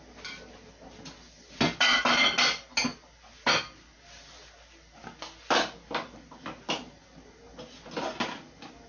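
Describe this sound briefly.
Kitchen utensils knocking and scraping against a pan and a bowl as the rest of the marinade is emptied into the pan.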